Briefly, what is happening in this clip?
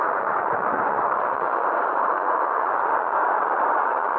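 Steady rush of fast river water flowing through a rapid.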